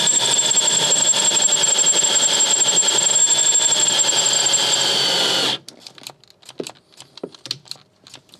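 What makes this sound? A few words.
power drill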